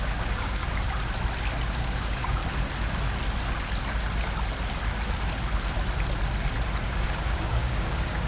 竹圍, 淡水區, New Taipei City - Stream
Stream, Footsteps
Binaural recordings, Sony PCM D50 + Soundman OKM II
Tamsui District, New Taipei City, Taiwan, 19 April 2012, ~19:00